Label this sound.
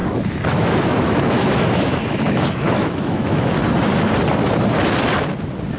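wind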